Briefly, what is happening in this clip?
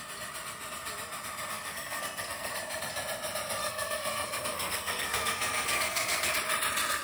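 Miniature ride-on train approaching and passing close by: the running noise of the locomotive and cars.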